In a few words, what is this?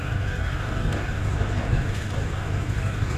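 crane engine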